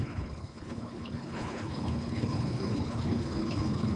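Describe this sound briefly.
Wind buffeting the microphone.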